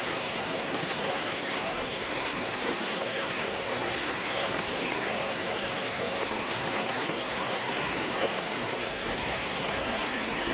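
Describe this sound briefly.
River water rushing and splashing over and between boulders in small cascades, a steady, unbroken rushing sound.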